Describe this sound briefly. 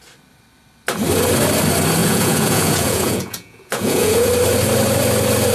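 Home-built eight-cylinder two-stroke engine made from Kawasaki KH250 crankcases, catching and running in three loud bursts.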